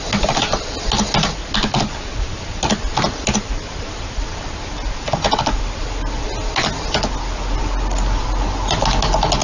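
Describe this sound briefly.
Typing on a computer keyboard in short runs of keystrokes, with pauses between the runs.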